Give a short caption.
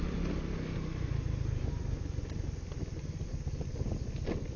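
Motorcycle engine running while riding along a road, with wind buffeting the microphone.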